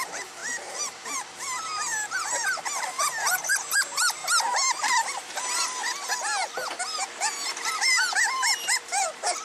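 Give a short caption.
Soft-coated wheaten terrier puppies whimpering and yipping, many small high voices overlapping.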